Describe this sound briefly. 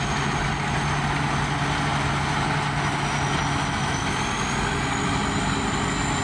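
Sakpatana rice combine harvester running steadily while cutting and threshing rice: a constant engine drone with a thin high whine that wavers slowly up and down in pitch.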